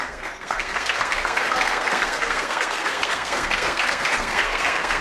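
Room of people applauding: a few scattered claps at first, then full, steady clapping from about half a second in.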